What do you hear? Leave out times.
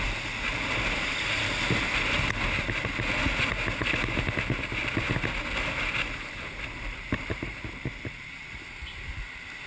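Motor scooter engine running as it rides through traffic, mixed with wind rushing over the camera's microphone.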